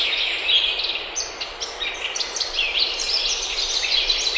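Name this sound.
birds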